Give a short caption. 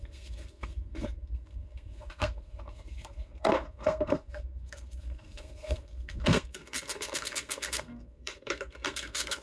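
Hand-disassembly sounds from a Yamaha PW80 dirt bike: scattered knocks and rattles of plastic bodywork and metal fasteners.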